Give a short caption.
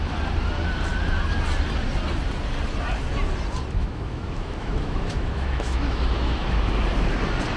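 Outdoor seaside ambience: wind rumbling on the microphone over a steady wash of distant surf, with passersby talking now and then.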